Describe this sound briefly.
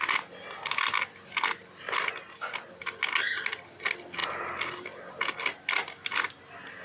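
A plastic 2x2 Rubik's cube being turned by hand.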